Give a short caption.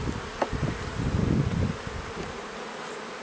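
Honeybees buzzing over an open hive.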